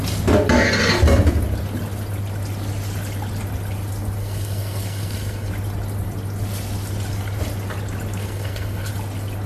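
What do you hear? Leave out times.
Tap water running steadily onto diced pomelo pith in a plastic colander at a kitchen sink while hands rub and squeeze the pieces to rinse them.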